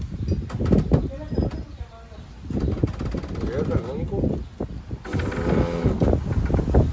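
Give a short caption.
People talking, their words indistinct.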